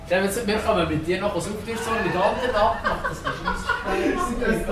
Duschen im Marzilibad, Aare 16 Grad, da ist die Dusche geradezu warm